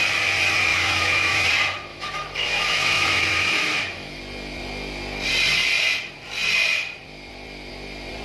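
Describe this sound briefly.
Electric bench motor spinning a polishing wheel, with a rasping grinding noise in repeated spells as a metal motorcycle mudguard is pressed against the wheel, and a quieter steady motor hum in between.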